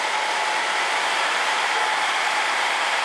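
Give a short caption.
Steady, unchanging mechanical running noise with faint constant tones through it, from machinery running nearby.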